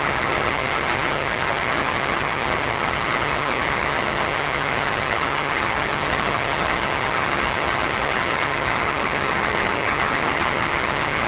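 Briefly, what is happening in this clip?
Steady, even running of the heavy engine of the machine lifting the mixer upright, with no change in level throughout.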